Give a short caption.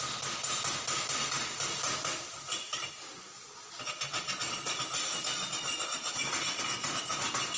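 Chipping hammer rapidly tapping along a fresh stick-weld bead on steel to knock off the slag, with fast metal-on-metal taps.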